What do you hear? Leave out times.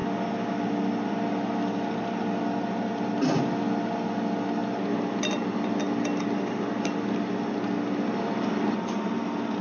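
Steady machine hum with several low, even tones, like a running appliance or fan in a small room, broken by two sharp knocks of tableware.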